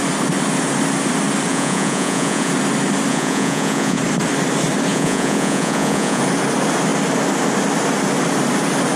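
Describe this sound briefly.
Steady mechanical hum with an even hiss.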